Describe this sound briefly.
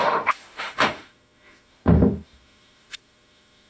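Steel parts of a vintage 3M Scotch M-96 tape dispenser being handled on a wooden workbench during reassembly.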